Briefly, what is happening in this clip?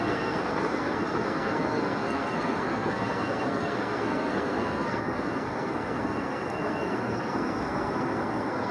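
Steady din of heavy construction machinery and vehicle engines, with a faint high beeping tone that comes and goes, like a reversing alarm.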